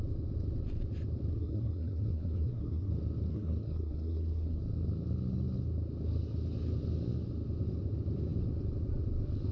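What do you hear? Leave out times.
Off-road buggy engine running under way, with clatter and rattling from the ride.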